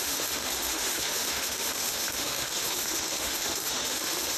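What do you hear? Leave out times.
Thick sauce bubbling and sizzling around glazed chicken wings as they simmer: a steady hiss with a few small pops.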